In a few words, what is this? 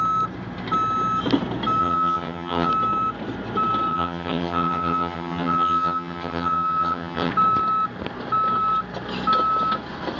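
backup alarm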